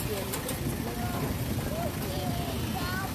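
An automatic motor scooter's engine running low and steady as it rides slowly toward the microphone, under people's voices talking and calling out.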